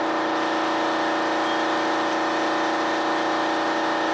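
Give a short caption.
Shop air compressor running steadily with a continuous mechanical hum. A few sharp clicks of handwork sound over it.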